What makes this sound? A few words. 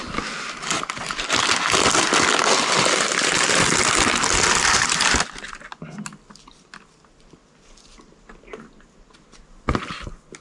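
chewing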